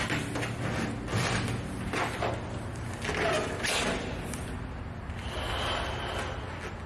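A person blowing up a large latex balloon by mouth: several breaths drawn in and puffs of air blown into its neck, about a second apart, then a longer, steadier blow.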